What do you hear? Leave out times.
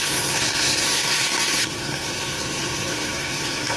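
Shredded cabbage sizzling in a hot cast-iron skillet.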